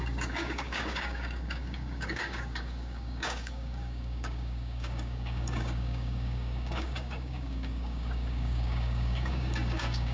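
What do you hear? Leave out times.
SANY SY55C mini excavator's diesel engine running steadily.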